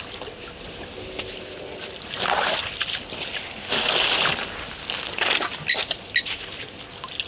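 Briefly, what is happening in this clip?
African elephants drinking at a waterhole: irregular splashing and trickling of water from their trunks.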